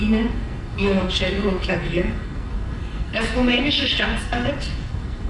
ratingen, grabenstrasse, stadtmuseum - ratingen, grabenstrasse, stadtmuseum, eröffnung
kurzausschnitt einer eröffnungsrede der ratinger bürgermeisterin
- soundmap nrw
project: social ambiences/ listen to the people - in & outdoor nearfield recordings